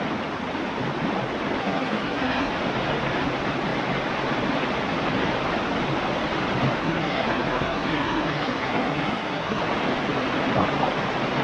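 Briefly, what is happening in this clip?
Steady rush of flowing river water.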